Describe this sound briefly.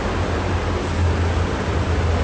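Running electric stand fans blowing air into the microphone.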